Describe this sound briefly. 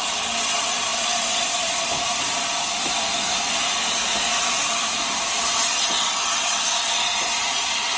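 Steam-hauled passenger train, led by A1 Pacific locomotive 60163 Tornado, passing close by at low speed: a steady, even hiss with the running of the coaches' wheels on the rails.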